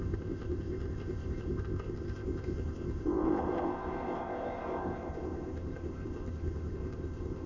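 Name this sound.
train horn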